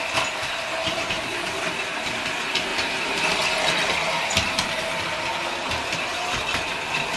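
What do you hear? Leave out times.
Toy trolley's DC electric motor and gearing running steadily on a reproduction Lionel 1903 chassis as it rolls along 2 7/8-inch gauge track. It makes a steady gear whine with scattered clicks from the wheels on the rails.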